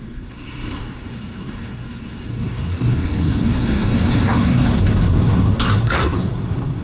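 Tea being poured from a metal teapot into glass tea glasses, with a car passing close behind whose low rumble swells and fades. About five and a half seconds in come two sharp clinks of the tea things as the pouring ends.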